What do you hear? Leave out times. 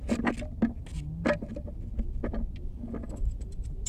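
Handling noise from a bottle trap being assembled.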